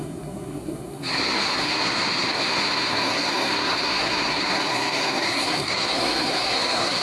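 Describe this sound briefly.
Souness SNI-F100 portable radio's speaker hissing with FM static between stations as the FM dial is turned up from 88 MHz.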